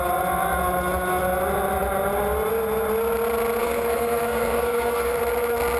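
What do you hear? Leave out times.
Racing powerboat's engine running at speed over the water.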